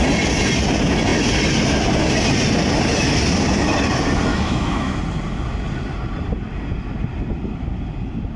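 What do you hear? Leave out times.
Freight train's hopper cars and boxcars rolling past close by.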